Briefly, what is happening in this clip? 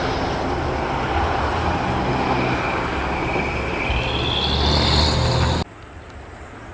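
Gulfstream G450 business jet on landing approach, its twin Rolls-Royce Tay turbofans giving a steady jet rumble with a high whine.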